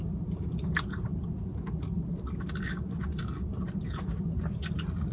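A person chewing food close to the microphone, with irregular wet mouth clicks and smacks over a steady low hum.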